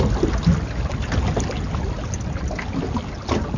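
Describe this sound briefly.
Water lapping and trickling against the hull of a small boat, with scattered light clicks and knocks.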